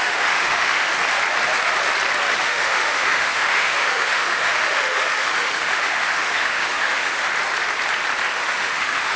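Large audience applauding steadily, easing off a little near the end.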